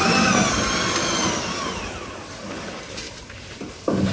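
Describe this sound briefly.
Electric motors of a children's battery-powered ride-on car whining as it drives, the pitch rising as it speeds up and falling as it slows, several times over.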